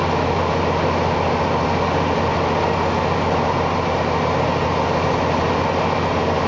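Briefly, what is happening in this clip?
Cabin sound of a KiHa 40 diesel railcar under way: its N-DMF13HZI diesel engine and the wheel and rail noise make one steady drone.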